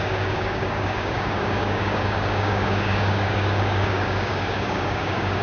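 A steady low engine-like hum with a loud, even rushing noise over it.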